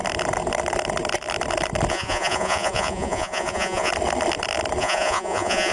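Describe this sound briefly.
Wind rushing over a handlebar-mounted camera, with tyre and road noise from a road bike riding at speed: a steady rough noise full of small rattling knocks from road vibration.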